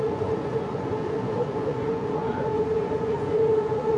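Passenger train running on the rails, heard from aboard, a steady rumble with a constant whine held on one pitch over it.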